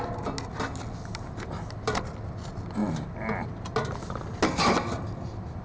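Metal clanks and knocks from a wrench and the ball-valve handles on a backflow preventer being worked to shut the water off. The knocks come a second or two apart, with the loudest right at the start and near the end.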